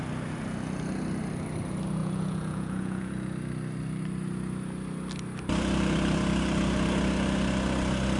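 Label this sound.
truck engine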